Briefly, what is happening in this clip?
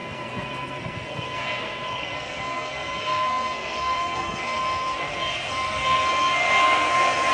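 AirAsia twin-jet airliner's turbofan engines running as it rolls along the runway past the listener.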